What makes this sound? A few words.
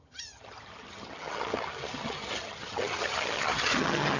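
whale splash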